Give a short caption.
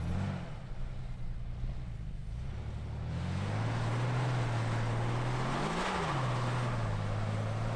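Off-road vehicle engines running under load while a stuck pickup is towed out of sand on a rope.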